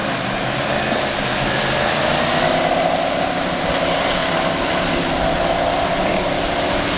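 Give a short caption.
Several motorboat engines running at once, their pitch rising and falling as the throttle changes.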